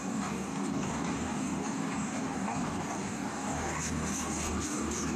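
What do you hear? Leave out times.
A Tata Hitachi EX210LC tracked excavator's diesel engine runs steadily under load as the machine digs through landslide rubble.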